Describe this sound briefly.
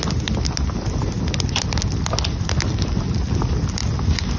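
Wood fire burning in a fireplace.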